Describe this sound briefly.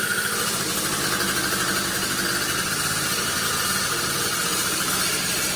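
Honda Dio Baja XR scooter's two-stroke engine, fitted with a 48 mm big-bore kit, running loud and steady just after starting.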